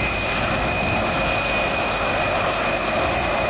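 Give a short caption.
B-1B Lancer bomber's four turbofan jet engines running, a loud rush under a high turbine whine.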